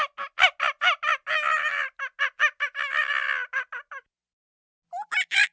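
Squirrel monkey giving a fast run of short, high chirps, about six a second, with two stretches of harsher chattering in the middle. The calls break off for about a second near the end, then start again.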